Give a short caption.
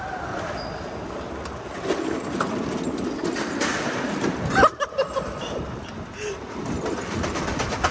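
Go-kart running along an indoor track, heard from on board: a steady rumble of motor and tyres on the concrete floor.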